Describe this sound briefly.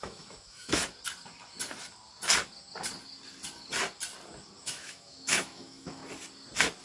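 Insects chirring steadily at a high pitch, with a run of short sharp strokes.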